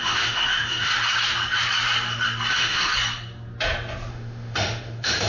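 Manual rail tile cutter's scoring wheel drawn across a ceramic subway tile: a long scratchy scrape with a steady high whine through it. It stops about three seconds in and is followed by a few sharp clicks.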